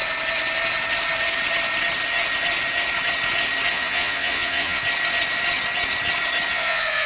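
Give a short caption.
Electric meat grinder's motor running with a steady whine.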